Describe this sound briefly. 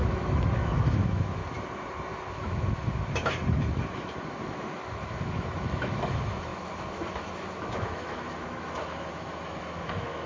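Diesel engine of a tracked log loader running steadily as it swings and lifts logs onto a logging truck.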